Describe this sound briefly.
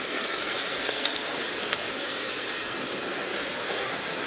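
Street traffic noise.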